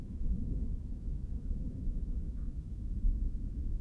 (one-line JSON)
{"title": "Chapel Fields, Helperthorpe, Malton, UK - moving away thunderstorm ...", "date": "2020-06-26 22:54:00", "description": "moving away thunderstorm ... xlr SASS on tripod to Zoom F6 ... dogs ... ducks ... voices in the background ...", "latitude": "54.12", "longitude": "-0.54", "altitude": "77", "timezone": "Europe/London"}